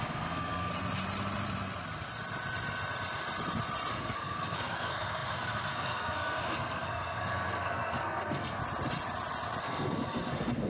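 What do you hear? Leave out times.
SM42 (Fablok 6Dg) diesel shunting locomotive's engine running steadily as it hauls an unpowered steam locomotive slowly along the track.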